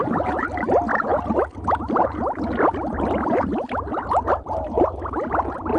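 Water bubbling and gurgling, a dense unbroken run of quick bubble pops over a faint low hum.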